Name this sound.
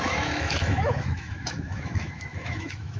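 vehicle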